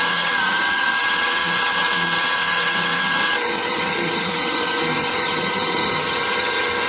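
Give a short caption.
Angle grinder clamped to a bench, running with a sanding disc as a steel knife blank cut from an old saw blade is ground against it, a steady high whine.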